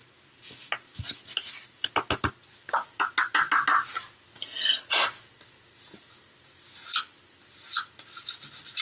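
Scattered light taps and clicks with a brief rustle: a piece of cardstock being tapped to shake off excess white embossing powder onto paper, and a small plastic powder jar being handled on the table.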